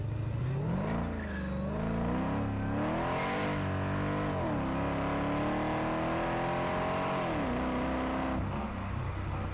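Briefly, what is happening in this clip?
Mercedes-Benz CLS55 AMG's supercharged 5.4-litre V8, with a Supersprint exhaust, heard from inside the cabin as the car accelerates. Early on the engine note rises and falls quickly several times as the car pulls away.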